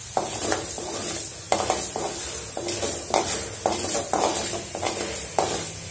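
Wooden spatula scraping and stirring urad dal and chana dal in hot oil in a metal kadai: about a dozen short strokes, roughly two a second, from about half a second in until near the end. Under the strokes the oil sizzles lightly.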